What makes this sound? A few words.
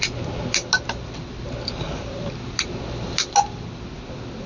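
relay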